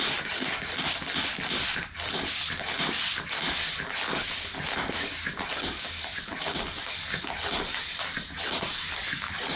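Plastic hand pump on a vacuum storage bag being worked up and down in a quick, steady rhythm, each stroke a short hiss of air drawn out through the valve as the bag tightens down around the clothes inside.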